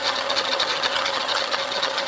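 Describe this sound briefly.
Small metal lathe running steadily with a steady hum, its chuck spinning a brass gear while a high-speed-steel boring bar bores out the gear's centre.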